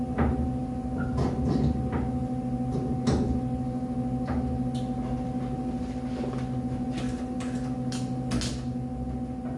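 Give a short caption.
Steady electrical hum of a welder between welds.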